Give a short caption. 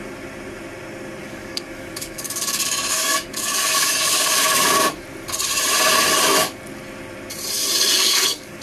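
Wood lathe spinning a wooden club blank with a steady motor hum.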